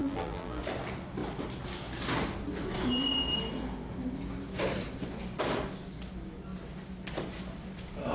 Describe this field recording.
Recorded inside the security office at Muhlenberg College during a busy day.